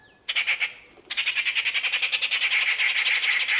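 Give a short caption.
Rufous treepie calling.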